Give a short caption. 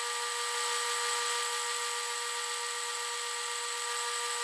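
Small benchtop belt sander running steadily while a purpleheart wooden ring is sanded on the belt.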